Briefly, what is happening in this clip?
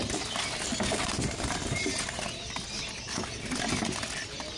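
Common ioras fluttering and hopping about a crowded cage, giving many short wing flaps and light knocks of feet and wings against the perch and bars, over a busy bird-market background.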